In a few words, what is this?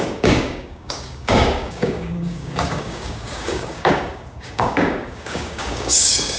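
handling noise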